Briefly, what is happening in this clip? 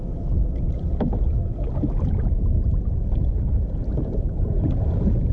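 Water lapping against a small wooden rowing boat as fishermen haul a monofilament fishing net aboard by hand.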